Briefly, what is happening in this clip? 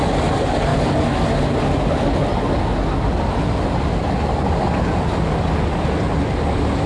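Steady harbour ambience: a constant low engine rumble under a wash of wind and water.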